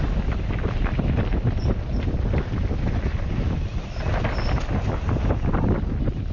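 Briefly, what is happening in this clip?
Wind buffeting the microphone during a fast mountain-bike descent on a dirt trail, over a constant low rumble with a stream of quick knocks and rattles from the bike going over the rough ground.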